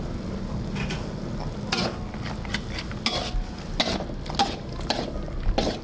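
Sliced pork and mushrooms sizzling in a hot wok while being stir-fried. A metal spatula and spoon scrape and knock against the wok in irregular strokes, growing frequent from about one and a half seconds in.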